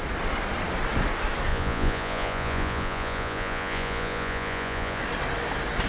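Wind rushing over the microphone and road rumble from a bicycle riding along a paved city road: a steady, loud noise with no pauses, joined by a faint steady hum about halfway through.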